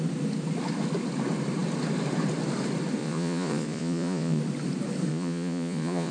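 Steady low rushing noise of wind and fast river current around an anchored boat, with a few faint ticks.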